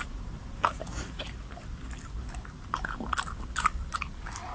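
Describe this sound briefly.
Golden retriever chewing a fig.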